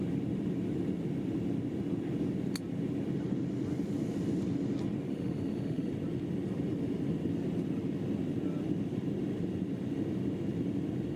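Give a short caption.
Steady drone of an Embraer 195 airliner's turbofan engines and airflow, heard inside the passenger cabin. It is an even, low-pitched noise at an unchanging level.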